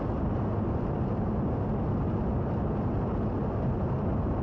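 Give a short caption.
Tractor-trailer cruising down a highway: a steady drone of engine and road noise.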